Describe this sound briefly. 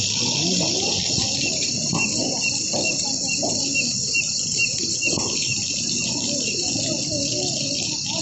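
Night insects, crickets among them, calling steadily.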